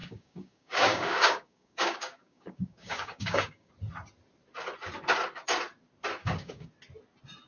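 Rummaging off-mic: drawers being opened and shut and objects handled, a string of irregular knocks and rustles, the longest about half a second in.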